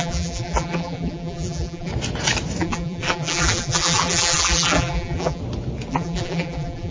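Plastic packaging crinkling and rustling as it is handled, with scattered light clicks and taps, busiest about three and a half to four and a half seconds in.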